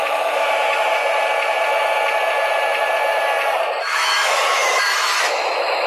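Huina radio-controlled wheel loader's small electric motors whining through their gearboxes as it drives and lowers its bucket arm. The sound changes about four seconds in, with a rising whine.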